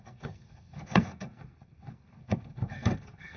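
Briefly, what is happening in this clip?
Steel pry bar scraping and chipping layers of old sealant off a metal plumbing vent flashing on a concrete tile roof.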